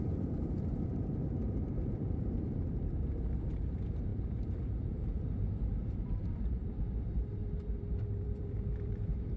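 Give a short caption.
Cabin noise of an airliner rolling on the ground after landing: a steady low rumble from the wheels and jet engines.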